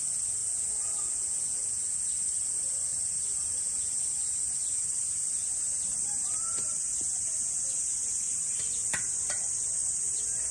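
Insects droning steadily in a high, unbroken pitch. Two sharp clicks come a couple of seconds apart past the middle.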